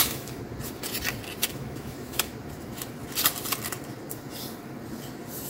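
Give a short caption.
A sheet of white paper being folded and creased by hand: faint, scattered rustles and crackles.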